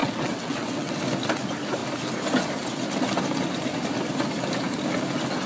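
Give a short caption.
Boom-mounted rotary rock-cutting head grinding into rock and soil: a steady heavy grinding rumble with many short irregular knocks of breaking rock.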